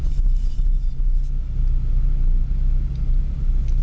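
Steady low mechanical rumble with an even pitched hum underneath, with a few faint light clicks in the first second or so.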